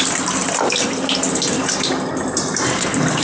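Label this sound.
water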